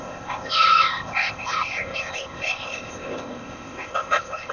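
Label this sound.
children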